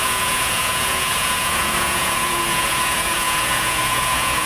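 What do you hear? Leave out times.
Sawmill machinery running steadily, a constant loud hiss with a steady whine.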